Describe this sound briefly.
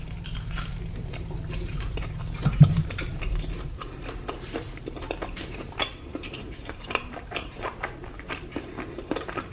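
Close-miked chewing and biting of grilled lamb rib meat, with wet mouth clicks and smacks throughout and occasional taps of a plastic fork on a china plate.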